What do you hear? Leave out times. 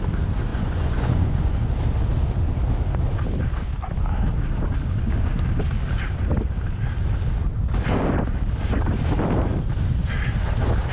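Wind buffeting the microphone of a skier's camera during a downhill run, with skis hissing on the snow, the swishes swelling and fading.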